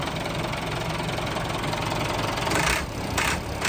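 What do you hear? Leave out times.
Massey Ferguson 385 tractor's four-cylinder diesel engine idling steadily, freshly started after standing for many days.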